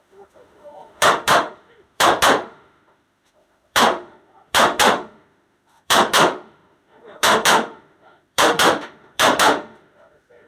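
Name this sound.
pistol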